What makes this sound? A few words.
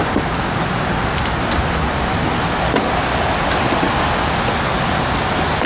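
ambient noise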